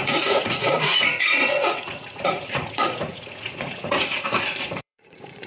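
Metal spatula stirring thick chicken korma gravy in a metal pot: repeated wet scraping and clinks of the spatula against the pot, with a few sharper knocks. The sound cuts off suddenly about four and a half seconds in.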